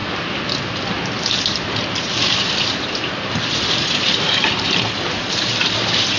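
Liquid poured from a metal mug into an open metal drum of copal varnish, splashing and trickling in several spells.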